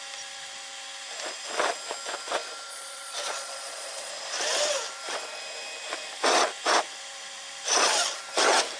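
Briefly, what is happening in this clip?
Motors and steering servos of an Axial XR10 radio-controlled rock crawler whirring in short bursts, in quick runs of several at a time.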